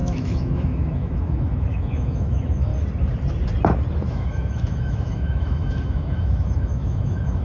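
A single sharp crack of a cricket ball striking a bat about three seconds in, with a brief ringing ping, over a low outdoor background with faint bird chirps.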